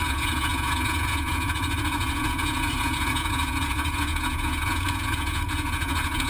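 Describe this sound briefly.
383 stroker small-block V8 of a drag car running steadily at idle, loud and unchanging, heard from inside the stripped-out cabin.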